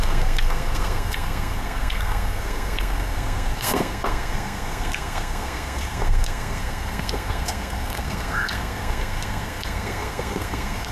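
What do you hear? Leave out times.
Close-miked chewing of a crunchy steamed broccoli stalk, with scattered crisp crunching clicks and wet mouth sounds.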